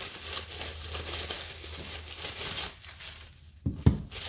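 Plastic packaging crinkling and rustling as it is handled, then a couple of dull knocks about four seconds in.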